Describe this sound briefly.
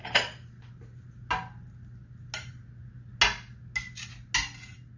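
Scattered short clinks and knocks of a utensil and plate against a stainless steel sauté pan as fried chicken pieces are laid into the sauce, over a steady low hum.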